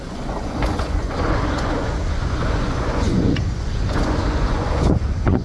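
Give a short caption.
Mountain bike riding fast down a dirt trail: a steady rush of tyre noise and wind buffeting the helmet-camera microphone, with a deep rumble underneath. The noise dips briefly a couple of times.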